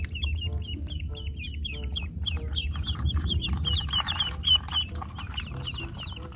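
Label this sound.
duckling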